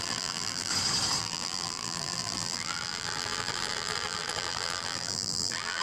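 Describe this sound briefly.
Small electric motor of a Nikko Aquasplit 1/30-scale radio-controlled racing boat whining as the boat runs on the water. It cuts out abruptly several times and starts again, its pitch moving between a higher and a lower whine. A steady high hiss runs underneath.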